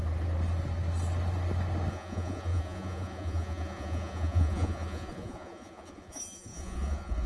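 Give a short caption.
Heavy diesel earthmoving machinery running close by, a loud deep steady engine drone.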